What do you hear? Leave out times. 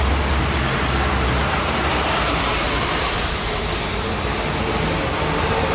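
Tractor-trailer diesel engine running as the truck approaches, with tyre noise from the wet road.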